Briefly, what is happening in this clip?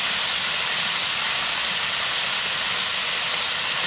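HO scale model trains running on sectional track: a steady high-pitched whir of the locomotives' electric motors and the wheels rolling on the rails.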